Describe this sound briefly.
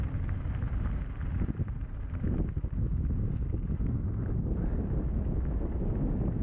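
Wind rushing over the microphone of a bicycle descending fast, with the tyres rumbling and crackling over loose gravel.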